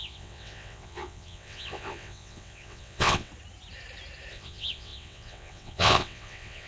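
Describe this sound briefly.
Horse coughing while working on the lunge line.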